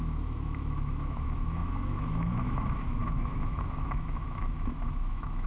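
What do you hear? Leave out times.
Car engine and road noise heard from a camera mounted on the outside of the car, the engine speeding up through the gears several times, its pitch rising and dropping back at each change.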